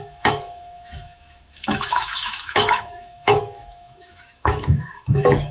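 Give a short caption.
Wooden spoon stirring oats and water in a stainless steel saucepan. Its repeated knocks and scrapes against the pan make the steel ring briefly, and a few short splashes of water are poured in between.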